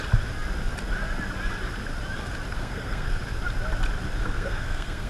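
Dragon boat paddles dipping and splashing as the crew paddles, over a steady low rumble.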